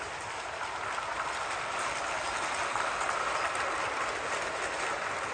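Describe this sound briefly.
Toy-brick model freight train rolling past on plastic track.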